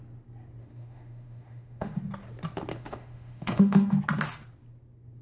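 An empty plastic soda bottle crinkling and clattering as a dog paws at it. A quick run of sharp clicks starts about two seconds in, with a louder burst about two seconds later, then it stops.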